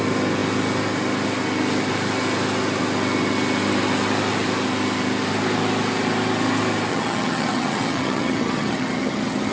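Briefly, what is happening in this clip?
Four-wheel-drive's engine running steadily, its pitch drifting a little up and down.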